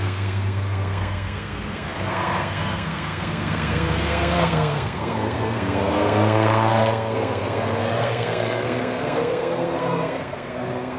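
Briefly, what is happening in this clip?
Mini Cooper S race cars driving past one after another, engines running with pitch rising and falling.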